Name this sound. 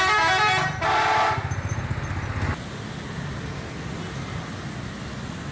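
bus horn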